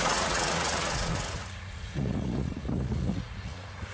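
John Deere tractor's diesel engine running loud and steady. About one and a half seconds in, it cuts to a Case IH Puma tractor's diesel engine working under load as it pulls a seed drill, with an uneven low rumble over a steady hum.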